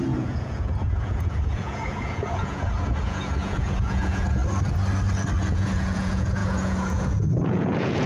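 Road noise and a steady engine hum from cars driving at highway speed. About seven and a half seconds in, a sudden louder, rough rushing noise takes over as a white Rastrojero draws alongside.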